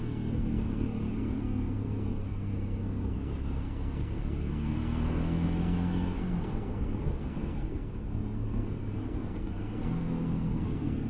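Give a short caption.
Suzuki V-Strom DL650 XT's V-twin engine running on the move, its pitch rising and falling several times as the throttle opens and closes, over a heavy low wind rumble on the onboard microphone.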